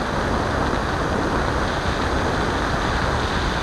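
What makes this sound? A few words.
wind noise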